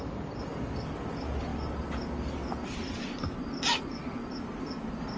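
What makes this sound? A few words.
cricket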